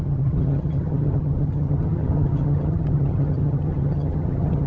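Steady road noise inside a moving car: a low rumble of tyres and engine heard through the cabin.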